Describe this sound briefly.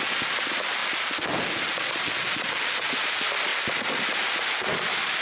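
Fireworks display: a dense, continuous barrage of pops and bangs from rockets and shells bursting overhead, with no let-up.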